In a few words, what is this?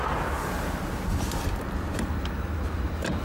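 car door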